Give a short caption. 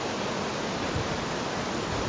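Waterfall rushing: a steady, even hiss of falling water, with a few brief low rumbles underneath.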